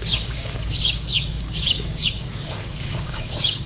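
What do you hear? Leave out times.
Small birds chirping and singing throughout.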